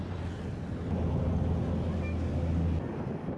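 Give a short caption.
Wind buffeting the microphone outdoors: a loud, rough rumble and rush.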